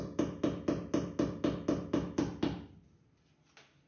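Hammer tapping a nailed plastic cable clip into a wall, about four quick strikes a second, stopping about three seconds in.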